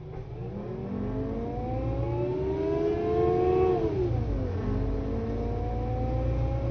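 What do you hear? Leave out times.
Solaris Urbino 18 IV articulated bus's DAF diesel engine idling steadily.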